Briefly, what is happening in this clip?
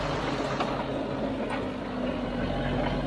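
Caterpillar D4 7U crawler dozer's four-cylinder diesel engine working under load as the dozer pushes through cut gorse, with occasional sharp knocks and cracks.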